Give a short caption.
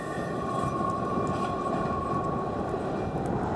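Norfolk Southern freight train passing.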